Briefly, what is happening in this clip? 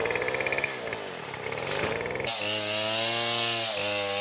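Chainsaw cutting into the trunk of a large tree, its engine held at high revs with the pitch wavering under load.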